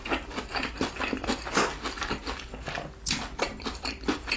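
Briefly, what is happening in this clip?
Close-miked chewing of Cheetos-crusted fried chicken and cheese sticks.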